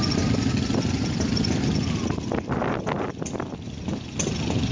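Motorcycle engines idling, a steady low rumble, with a few short sharper sounds over it about halfway through.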